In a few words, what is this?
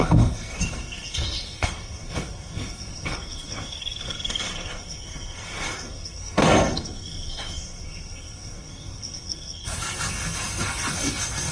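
birds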